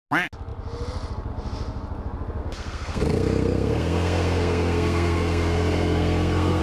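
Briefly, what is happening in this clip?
Yamaha Grizzly 700 ATV's single-cylinder engine pulling hard at steady revs under load on a steep uphill climb.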